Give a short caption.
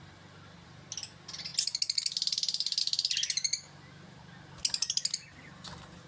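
Rosy-faced lovebirds chirping: a few short high calls in the first part.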